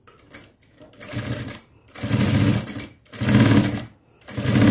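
Industrial single-needle lockstitch sewing machine stitching an understitch along a neckline facing. It runs in four short bursts of about a second each, stopping and starting between them as the fabric is turned round the curve.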